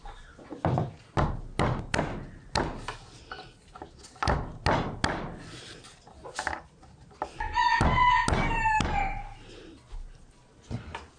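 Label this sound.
rooster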